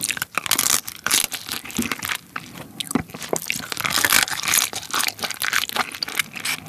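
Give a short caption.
Soy-sauce marinated raw crab being broken apart and squeezed by gloved hands.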